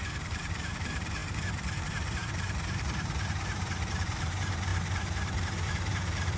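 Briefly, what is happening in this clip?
Handheld power tool spinning a rubber eraser wheel against painted fibreglass, rubbing off leftover mask glue.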